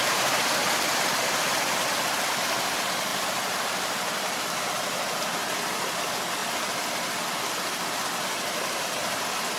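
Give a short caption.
Niplo drive harrow behind a tractor churning through a flooded rice paddy, a steady rush of splashing muddy water, with the tractor's engine running underneath.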